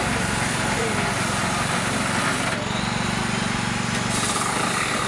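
Small portable petrol engine running steadily at a constant speed, an even, fast low drone.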